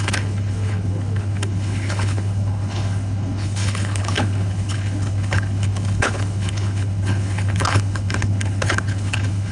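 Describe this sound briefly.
Handling noise of a phone and cardboard bar soap boxes: scattered irregular clicks and taps over a steady low hum.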